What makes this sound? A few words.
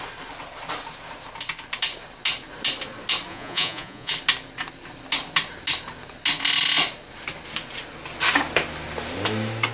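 drill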